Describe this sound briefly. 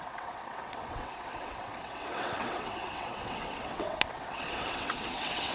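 Mountain bikes passing on the race course, freehubs ticking as the riders coast.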